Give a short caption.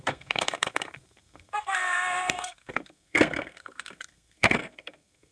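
Plastic surprise eggs and small plastic toys being handled and snapped open: many sharp plastic clicks and knocks. Between them come four short high, voice-like pitched sounds, one of them sliding down in pitch.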